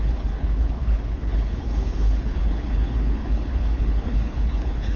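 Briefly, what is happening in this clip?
Tank cars of a Union Pacific freight train rolling past in a steady low rumble, heard from inside a car, with a few faint high clicks now and then.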